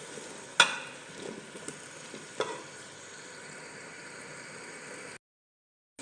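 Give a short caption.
A steel spoon stirs diced potatoes and masoor dal frying in an aluminium pot, over a steady sizzle, with scattered sharp clinks of the spoon against the pot.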